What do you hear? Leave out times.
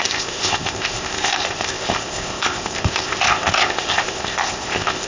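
Hands squeezing and kneading water-soaked bread cubes in a plastic tub, mashing them into a paste.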